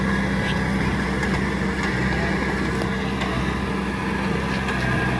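Kubota rice combine harvester's diesel engine running steadily at a constant speed as the tracked machine crawls through a muddy, flooded paddy.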